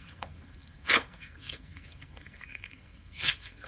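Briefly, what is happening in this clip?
Slime being mixed and squished by hand.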